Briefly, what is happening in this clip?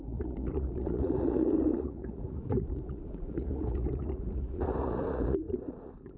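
Muffled underwater sound from an action camera held below the sea surface: water rushing and gurgling around the housing in swells, with scattered knocks.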